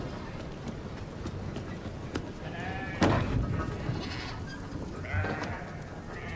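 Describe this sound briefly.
Sheep bleating several times in a barn, over the steady hiss of rain.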